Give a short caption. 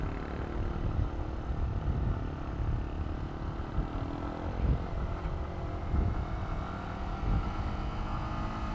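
Motorcycle engine running steadily at low speed while riding over rough, broken road, with a low rumbling underneath.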